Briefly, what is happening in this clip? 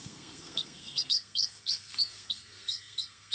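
Newly hatched chick peeping: rapid runs of short, high peeps with brief pauses between them.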